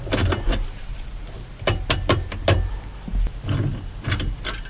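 Metal parts and hand tools clicking and clinking as they are handled: a few light clicks about half a second in, a quick run of four or five around two seconds in, and a few more near the end.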